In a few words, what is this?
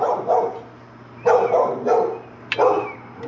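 dog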